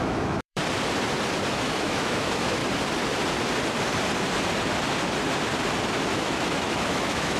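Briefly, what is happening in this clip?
Ahvenkoski waterfall on the Tohmajoki river.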